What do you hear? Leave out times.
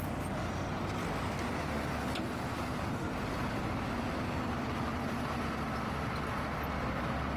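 Komatsu crawler bulldozer's diesel engine working steadily as the dozer pushes soil.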